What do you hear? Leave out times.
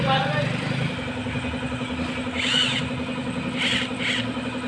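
A steady machine hum at one constant pitch runs throughout. Over it, hand tools click and knock on the motorcycle engine's side cover as its bolts are worked loose.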